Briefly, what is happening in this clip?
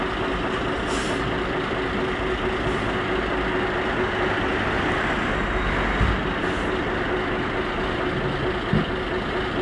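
Jelcz 004 fire tanker's diesel engine idling steadily.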